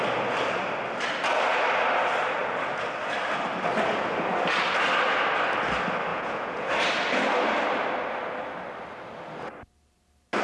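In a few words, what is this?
skateboard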